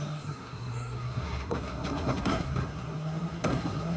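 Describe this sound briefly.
CNG McNeilus rear-loader garbage truck on a Mack MRU chassis.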